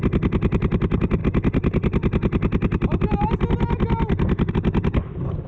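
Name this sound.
paintball marker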